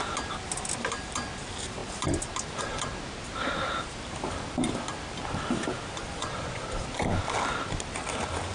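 Plastic cable ties and a plastic bag of ties being handled: scattered small clicks and crinkles, with three sharper knocks spaced about two and a half seconds apart.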